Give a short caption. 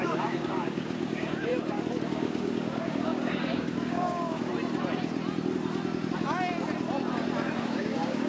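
A small motor on a parade cart runs steadily at idle throughout. Over it come lively voices and shouts from the revellers and the crowd close by.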